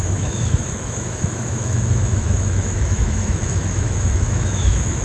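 Outdoor ambience: a steady low rumble of wind on the microphone, a steady high insect hum, and two brief faint chirps, one about half a second in and one near the end.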